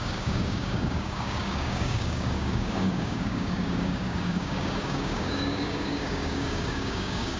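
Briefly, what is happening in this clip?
City street traffic: cars and other vehicles driving past on a wet road, a steady rumble with tyre hiss.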